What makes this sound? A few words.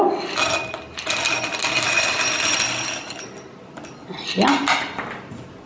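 beans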